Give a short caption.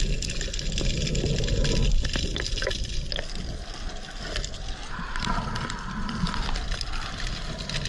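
Water sloshing and gurgling around a partly submerged action camera, dipping under and back to the surface, with scattered sharp clicks and taps.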